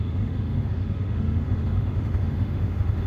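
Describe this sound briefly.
Small engine on a gigging boat running steadily at an even, low hum that holds the same pitch throughout.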